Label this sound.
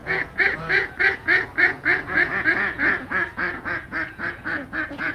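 duck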